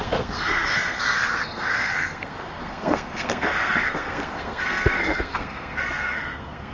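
Crows cawing: about five caws spread over several seconds, roughly a second apart with a short gap in the middle.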